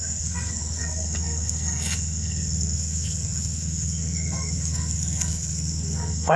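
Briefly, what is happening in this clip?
Steady, high-pitched insect chorus with faint scattered chirps and light rustles and clicks underneath.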